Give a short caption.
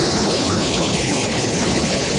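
Steady rushing of white water from a small waterfall pouring into a fast, swollen stream.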